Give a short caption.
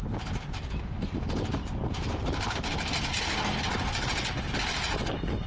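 Wooden race carts rolling fast over pavement: a loud, steady rumble with a dense, continuous rattle from the hard wheels and loose wooden bodies.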